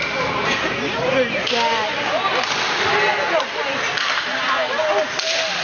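Ice hockey rink sound: indistinct chatter of spectators in the stands, broken by a few sharp cracks of hockey sticks and puck on the ice.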